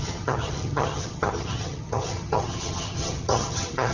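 Chalk scratching on a chalkboard as a line is written by hand: short, faint strokes, roughly two a second, with brief gaps between them.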